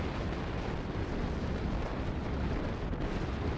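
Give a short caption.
Steady wind rushing over the microphone, mixed with the road and engine noise of a vehicle driving along at speed.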